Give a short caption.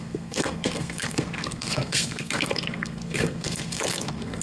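Hands kneading, squishing and pressing slime, giving a dense run of irregular sticky crackles and pops.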